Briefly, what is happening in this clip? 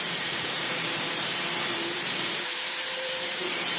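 A small electric motor running steadily with a loud hiss and a faint whine.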